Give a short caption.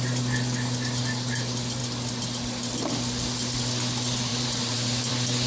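Slices of raw potato being laid into a pan of hot oil on a gas stove, with a faint sizzle, a few light taps as the slices go in, and a steady low hum.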